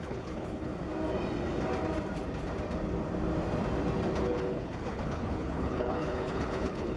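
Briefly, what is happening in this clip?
An Amtrak passenger train's cars roll past, their wheels rumbling and clattering over the rail joints.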